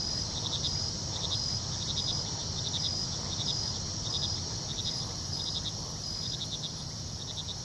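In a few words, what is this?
cricket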